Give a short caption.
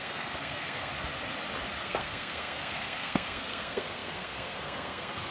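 Steady rushing hiss of a waterfall, with a few faint short sounds on top.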